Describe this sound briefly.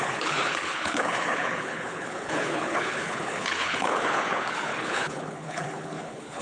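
Skateboard rolling on a smooth indoor gym floor, with repeated sharp clacks of tail pops and board landings from flatground tricks.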